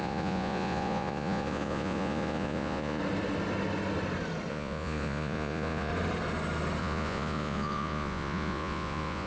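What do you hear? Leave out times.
Dresser motor grader's diesel engine running steadily under load while the blade grades dirt.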